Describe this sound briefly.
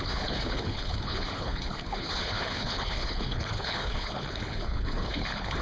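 Lake water rushing and splashing along the hull of a Sunfish sailboat under sail, with wind gusting on the microphone in an uneven low rumble.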